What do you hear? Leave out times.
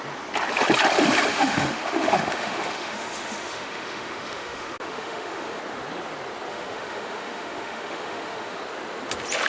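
River water running steadily, with bursts of splashing early on and a few sharp clicks.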